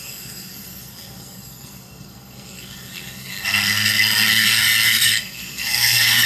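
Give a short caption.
High-speed rotary grinder with a burr cutting into a vintage Homelite XL922 chainsaw crankcase, trenching the transfer passages.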